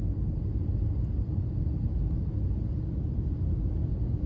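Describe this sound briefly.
Steady low rumble of jet engines and rushing air inside the cabin of an Airbus A320-family airliner descending on approach to land.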